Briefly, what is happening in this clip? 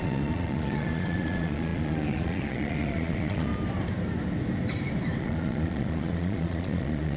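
Cabin noise of a Boeing 767-300 at takeoff.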